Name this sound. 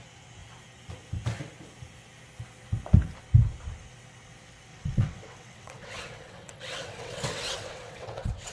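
RC car motor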